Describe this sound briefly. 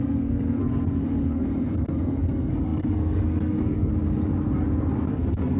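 ADL Enviro 200 Dart single-deck bus's diesel engine running as the bus drives, with a low rumble.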